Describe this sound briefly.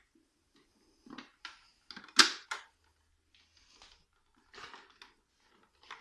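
Plastic housing of a Toshiba VC-222 canister vacuum cleaner being handled while switched off: a scatter of clicks, knocks and rattles as its cover is opened and the plastic filter frame is lifted out.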